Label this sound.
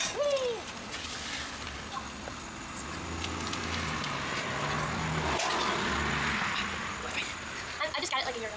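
scooter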